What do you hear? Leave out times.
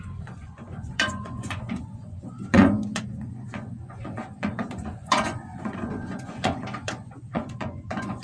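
Irregular clicks and light knocks from handling tools and a power cord on a workbench, over a steady low hum.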